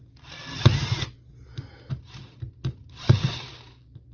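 Cordless drill backing out the screws that hold a recliner's plastic pull handle, running in two short bursts of under a second each, with light clicks between them.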